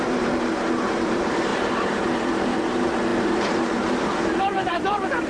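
A boat engine runs steadily under a constant rush of wind and water.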